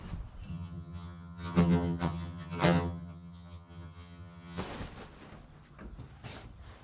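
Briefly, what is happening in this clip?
Knocks and clunks of a metal paramotor frame being loaded into a pickup truck bed.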